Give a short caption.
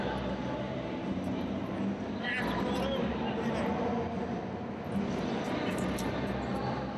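Steady din of a busy exhibition hall: distant crowd chatter over a constant low hum.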